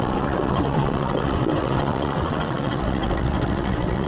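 Steady outdoor background noise with the low hum of an idling vehicle engine. A couple of faint short sounds come about half a second and one and a half seconds in.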